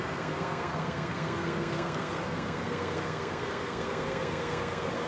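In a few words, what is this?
excavator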